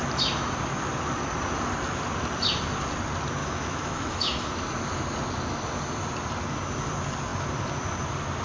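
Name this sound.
bird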